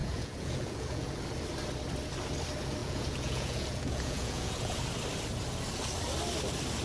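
Boat engine running with a steady low hum, under the hiss of water rushing along the hull.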